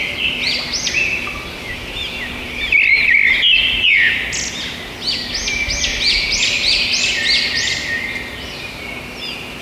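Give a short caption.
Small birds chirping and singing in bursts of quick, high notes with short pauses between them.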